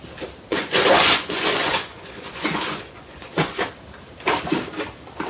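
Handling noises from craft materials on a desk: a short tap, then a longer rustle about half a second in, then a few brief scrapes and taps.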